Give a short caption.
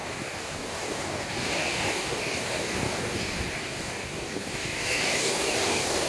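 Small ocean waves breaking and washing up the beach.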